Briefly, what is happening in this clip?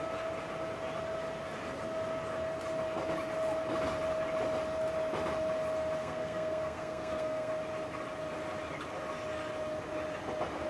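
Old Moscow Metro Ezh-series train running, heard from inside the car: a steady rumble with a held whine from the drive and irregular clicks of the wheels over rail joints.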